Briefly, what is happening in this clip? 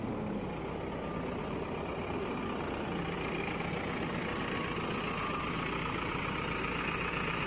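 Diesel engine of an Escorts Digmax II backhoe loader running steadily.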